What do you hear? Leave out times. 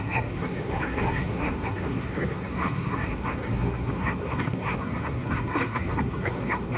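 A flock of mallards giving many short, soft quacks and chattering calls in quick succession while feeding on grass.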